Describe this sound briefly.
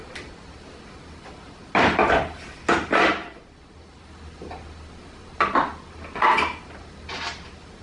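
Hard plastic parts of a toddler ride-on toy being handled and screwed together: clusters of sharp clicks and knocks, plastic against plastic and a screwdriver, with short quiet gaps between.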